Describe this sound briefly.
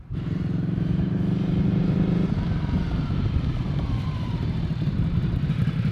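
Ducati Scrambler Desert Sled's 803 cc air-cooled L-twin, fitted with a Termignoni exhaust, running steadily as the bike rides slowly up close.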